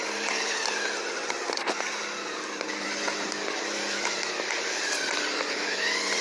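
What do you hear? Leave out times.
Remote-control RZR XP side-by-side running on pavement.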